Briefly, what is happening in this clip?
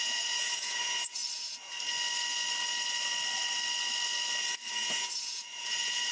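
Wood lathe running as a drill bit in the tailstock bores out the centre of a spinning clear acrylic (perspex) cylinder.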